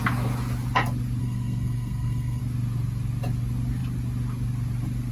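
Wet-stone sharpener's electric motor humming steadily, with a faint regular ticking. Two light clicks about a quarter second and half a second in come from the scissor jig and support bar being set against the stone.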